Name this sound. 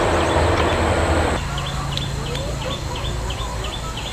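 chickens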